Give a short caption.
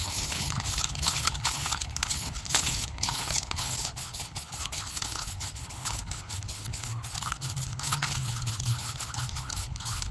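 Aerosol spray can hissing onto a sheet-metal panel, in stop-start bursts with many abrupt breaks.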